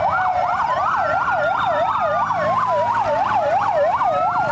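Fire engine sirens: one in a fast yelp sweeping up and down several times a second, and another in a slow wail that falls and rises again, over the low rumble of the trucks' engines.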